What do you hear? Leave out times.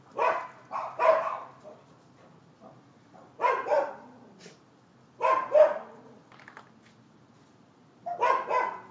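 Dogs barking repeatedly.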